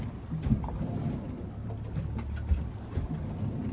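Boat's outboard motor running steadily at low trolling speed, with wind rumbling on the microphone and a few short knocks.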